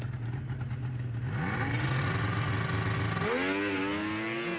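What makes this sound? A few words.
snowmobile engine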